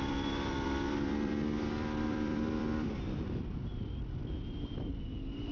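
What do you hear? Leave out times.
Yamaha Ténéré 700's parallel-twin engine, breathing through an Arrow high exhaust, pulling hard under throttle.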